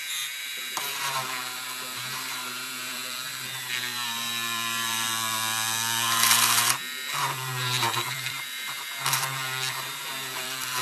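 Handheld pen-style rotary tool with a fine bit buzzing as it grinds a hole into a plastic model part, its hum wavering and breaking off briefly as the bit bites. A louder, harsher grinding rasp comes about six seconds in and again near the end.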